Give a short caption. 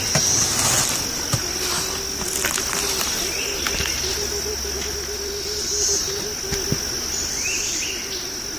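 Honeybees buzzing inside a five-frame cardboard nuc box.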